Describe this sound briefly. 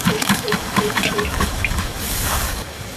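Many sharp clicks and scrapes of a ladle working biryani rice in a clay pot.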